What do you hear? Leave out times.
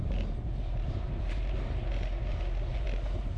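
Heavy wind noise on the microphone: a steady low rumble with a broad hiss over it and a few faint clicks.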